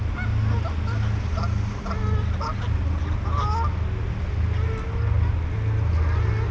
Rheinpark, Deutz, Cologne, Germany - river Rhein ambience with geese
Köln Deutz, Rheinpark, evening ambience, ship and traffic drone, a flock of geese
(Sony PCM D50, Primo EM172)
Köln, Germany